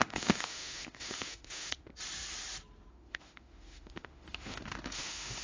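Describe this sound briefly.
Aerosol spray can hissing in repeated short bursts as engine parts are sprayed.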